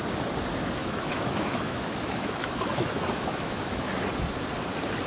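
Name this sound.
river water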